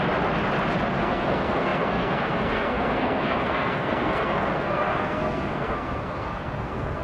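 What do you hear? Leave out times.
Boeing 747 freighter's four jet engines on landing approach: a steady jet rumble with a faint whine that slides slowly down in pitch.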